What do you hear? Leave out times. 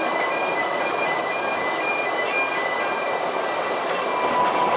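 Narrow gauge steam train running, its wheels squealing thinly on a curve.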